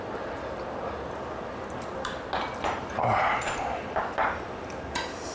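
Metal spoon and chopsticks clinking against a small stainless-steel soup bowl: a handful of sharp clinks in the second half, with a short, louder slurp of kimchi soup a little after two and a half seconds in.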